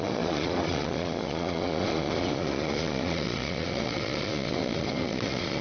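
Motorcycle riding on a dirt road: steady engine and road noise, with wind rumbling on the microphone.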